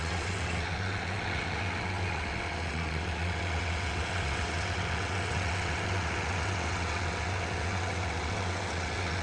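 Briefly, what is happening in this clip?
Heavy diesel engine of earthmoving machinery running steadily with a deep drone.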